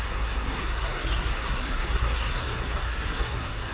audresseles, hinterhof in meernähe
morgens, vögel in einem innenhof nahe dem meer
fieldrecordings international:
social ambiences, topographic fieldrecordings